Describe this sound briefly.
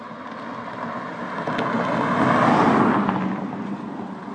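A car passes close by on a country road.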